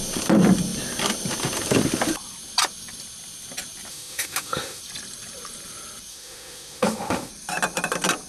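Cooking on a small gas camp stove: clatter of a metal pot and utensils being handled, with a knock about half a second in. In the middle, a steady faint hiss with a few light clicks, then more pot handling near the end.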